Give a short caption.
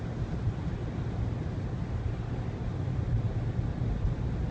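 Steady low rumble of a car driving at highway speed, engine and tyre noise heard from inside the cabin.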